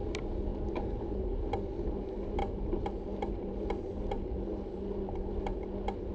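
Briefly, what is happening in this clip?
Bicycle riding noise: a steady rumble from the tyres and the moving bike.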